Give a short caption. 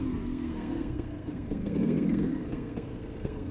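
Dirt bike engine revving up and down repeatedly as it is ridden along a trail, with the pitch rising and falling through the throttle changes.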